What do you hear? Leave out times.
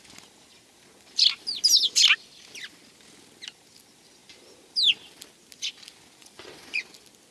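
Eurasian tree sparrows chirping close by.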